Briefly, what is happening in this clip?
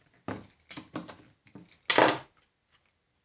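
Screwdriver driving screws into a Snapper mower's steel chaincase cover.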